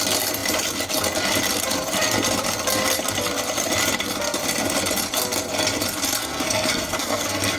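Kalita Dia Mill, a cast-iron hand-cranked flywheel coffee grinder, grinding French-roast coffee beans. The beans crackle and crunch steadily as the wheel is turned.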